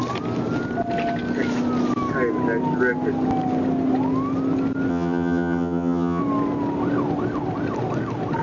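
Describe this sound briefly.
Police cruiser's siren heard from inside the car at speed.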